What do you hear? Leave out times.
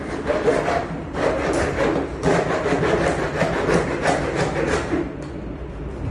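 Hacksaw sawing through a stack of PVC folding-door panels with repeated back-and-forth strokes, trimming the door to height.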